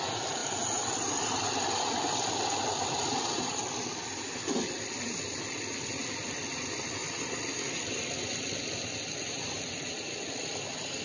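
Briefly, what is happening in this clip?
Water running into a holding tank.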